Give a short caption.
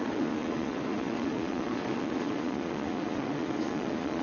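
SBB RABDe 500 'ICN' electric train creeping slowly toward another ICN for coupling.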